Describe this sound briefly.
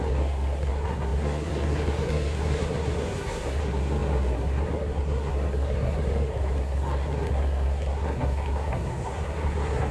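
Heavy diesel construction machinery running steadily.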